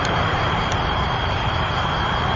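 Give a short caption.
Steady background hiss with a low rumble underneath and a constant high-pitched band on top, unchanging throughout, with no distinct events.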